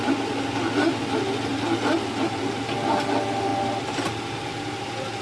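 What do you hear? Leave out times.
Canon G-series ink-tank printer's purge pump running in service mode, drawing ink through the tubes during a flush.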